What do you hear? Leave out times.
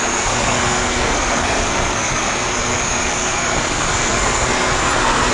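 Parkzone F4F Wildcat RC plane's electric motor and propeller whining steadily, heard from a camera taped to the airframe, with wind rushing over the microphone.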